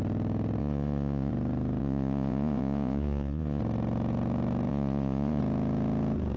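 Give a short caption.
Triumph Scrambler 1200 XC's parallel-twin engine under way, pitch climbing through each gear and dropping back sharply at each upshift.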